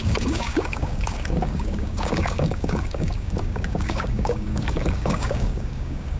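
Light rain and water ticking and splashing irregularly around a small fishing boat, over a low steady hum.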